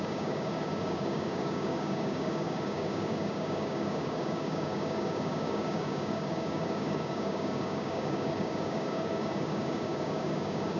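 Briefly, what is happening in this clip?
Steady cabin noise of a Cessna P210R in flight, its engine and the airflow making an even drone inside the cockpit, with a few faint steady tones through it.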